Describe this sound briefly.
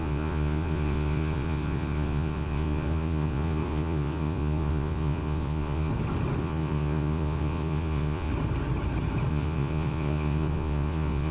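Class 52 'Western' diesel-hydraulic locomotive's twin Maybach diesel engines running steadily, heard from inside the cab as the locomotive moves along slowly.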